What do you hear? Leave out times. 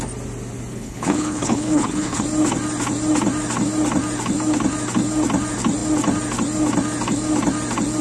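Epson XP-255 inkjet printer printing a page, its print head shuttling to and fro in a steady, rhythmic mechanical whir.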